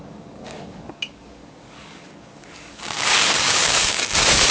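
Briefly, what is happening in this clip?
Scattered clinks of a knife blade and fish pieces against a ceramic plate as raw mackerel chunks go into a plastic bag of coating powder.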